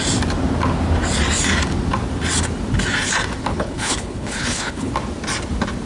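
Expo dry-erase marker writing on a whiteboard: faint, short scratchy strokes of the tip across the surface, broken by small taps as the tip lifts and touches down letter by letter.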